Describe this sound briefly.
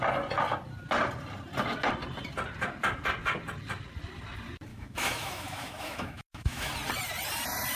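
Roof tiles knocking and clacking against each other and the frame as they are handled and set in place.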